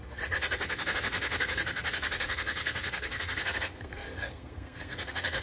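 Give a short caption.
180-grit sandpaper rubbed by hand over a styrene plastic model part in quick back-and-forth strokes, a steady scratchy sanding sound with several brief pauses. It is smoothing the rough surface left after raised detail was ground flat with a rotary tool.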